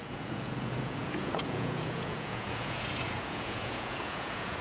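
A steady vehicle-engine rumble with a hiss over it, with a single click about one and a half seconds in.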